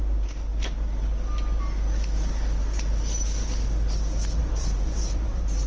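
Small clicks and ticks from a metal headlamp flashlight being handled, its tail cap threaded and its switch pressed, over a steady low hum.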